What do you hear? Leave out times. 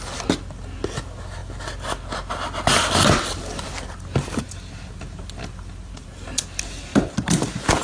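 A taped cardboard shipping box being opened: packing tape cut and torn, with scattered clicks, scrapes and knocks as the box is handled.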